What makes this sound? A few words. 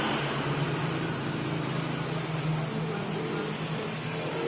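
machine hum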